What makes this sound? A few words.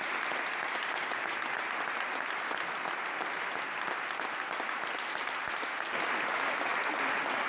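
applause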